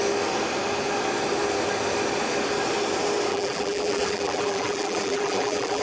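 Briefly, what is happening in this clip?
Countertop blender motor running steadily on high, its blades churning hemp hearts and water into hemp cream.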